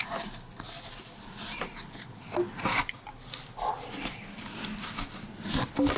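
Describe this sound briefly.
Blue plastic compression pipe fittings handled and fitted together onto a black threaded plastic elbow: irregular clicks, knocks and scraping of plastic parts against each other.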